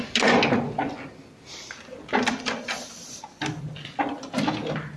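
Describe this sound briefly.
Irregular clicks, knocks and rattles of hand work in a circuit-breaker panel: a screwdriver working the breaker terminal screws and wires being pushed into place and handled against the metal enclosure.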